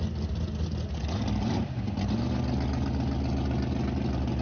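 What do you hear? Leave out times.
Hot-rod and race-car engines revving and idling in a run of short clips, with sudden changes from one engine to the next.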